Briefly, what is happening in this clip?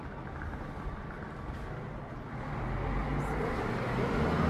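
A road vehicle drives past close by.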